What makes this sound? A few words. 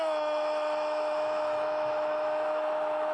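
commentator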